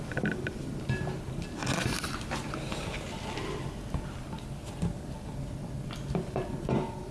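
Plastic bottle of a home-made Archimedes screw knocking and scraping against a glass bowl of water as it is turned by hand, with scattered light clicks and a few louder knocks about six and a half seconds in.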